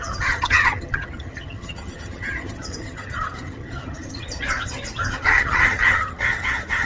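Crows cawing repeatedly, the loudest calls about half a second in and around five and a half seconds in, over the short scraping strokes of a knife taking the scales off a fish.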